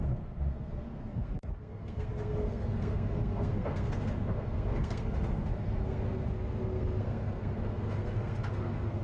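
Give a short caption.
Cabin noise inside a Greater Anglia Class 720 electric multiple unit under way: a steady low rumble of the train running on the track, with scattered clicks and rattles and a faint whine that glides slowly up in pitch.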